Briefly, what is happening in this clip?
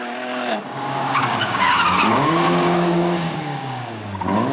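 Competition cars, BMW 3 Series sedans among them, driven hard on a dusty course. Their engines rev up and drop back again and again through the turns, and the tyres skid and squeal.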